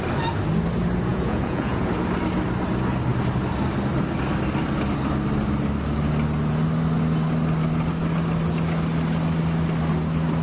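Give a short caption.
Construction-machinery engine sound running steadily, its pitch rising and falling as the machines work, with faint light clicks.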